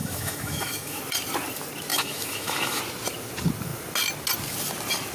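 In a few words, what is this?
stones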